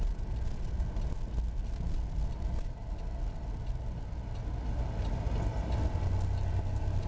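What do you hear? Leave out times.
1969 Cadillac limousine's 472 V8 and tyres heard from inside the cabin while driving.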